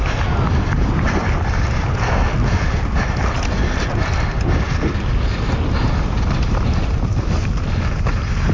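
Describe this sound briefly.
Heavy wind noise buffeting the microphone of a camera on a mountain bike descending at about 40 km/h, with steady rumble and rattling from the bike running over rough ground.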